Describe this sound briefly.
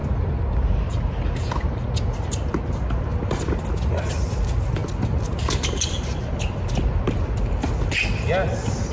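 Tennis balls struck by rackets and bouncing on a hard court during doubles rallies: short sharp pops at irregular intervals over a steady low rumble, with brief faint voices now and then.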